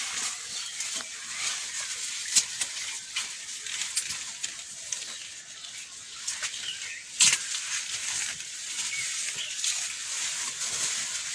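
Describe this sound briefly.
Maize leaves and dry field vegetation rustling and crackling close by, with scattered sharp snaps.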